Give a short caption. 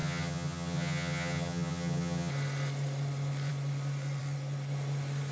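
A belt grinder runs with a steady motor hum while a steel knife blade is ground against the abrasive belt over its contact wheel. The grinding noise swells and eases many times as the blade is pressed on and lifted off.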